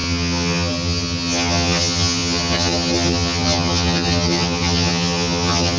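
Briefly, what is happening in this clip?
JCB backhoe loader's diesel engine running steadily while its bucket digs into rubble.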